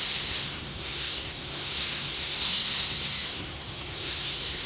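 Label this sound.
sizzling oil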